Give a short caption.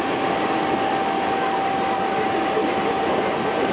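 Hankyu Kyo-train electric train running steadily, heard from inside the car: an even running rumble with a thin, steady high tone over it.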